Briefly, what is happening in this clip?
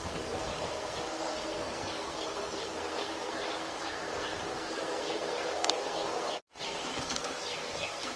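Evening outdoor ambience of wildlife chirping rapidly and continuously, with a faint steady low hum underneath.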